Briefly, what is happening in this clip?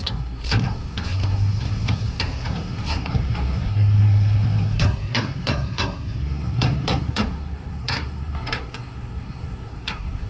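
An 18 mm wrench and channel-lock pliers clicking and clinking against the steel bolt and stabilization bracket of a hitch-mounted motorcycle carrier as the bracket is tightened onto the hitch shank. The clicks are sharp and irregular, coming in quick runs at times.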